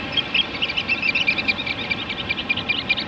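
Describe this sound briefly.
Quadcopter drone's motors humming steadily.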